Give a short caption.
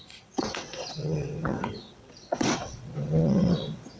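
Cat giving low, drawn-out yowls while mating.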